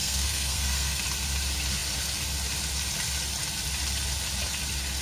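Fish pieces frying in a little oil in a nonstick wok, with a steady sizzle over a constant low hum.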